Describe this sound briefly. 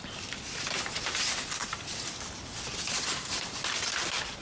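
Large paper film posters rustling and crinkling irregularly as they are leafed through and pulled out by hand.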